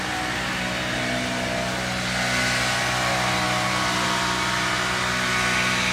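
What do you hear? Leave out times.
Steady mechanical drone of an engine or motor.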